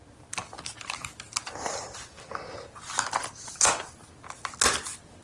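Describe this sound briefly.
Phone being handled close to its microphone: irregular knocks and clicks with faint rustling between them.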